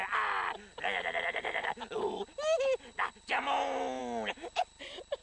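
A woman's long, wavering laughter in several drawn-out stretches, with short breaks between them.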